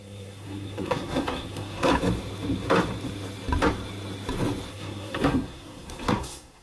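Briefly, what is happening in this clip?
Bosch Avantixx 8 front-loading washing machine turning its drum during a wash.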